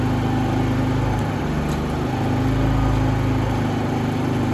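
Predator 3500 inverter generator's small single-cylinder engine running steadily with eco mode switched off, so it holds a higher, constant speed instead of throttling down to the load. The hum wavers slightly about two seconds in.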